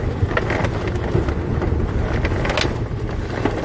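Low, steady rumble of a car rolling slowly, heard from inside the cabin, with a couple of small clicks, the sharpest about three seconds in.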